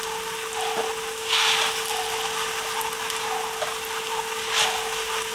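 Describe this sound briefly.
Crumpet batter frying in hot sunflower oil in a frying pan.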